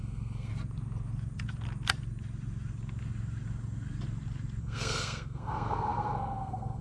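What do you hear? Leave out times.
Fishing rod and reel in use: two sharp clicks of the tackle.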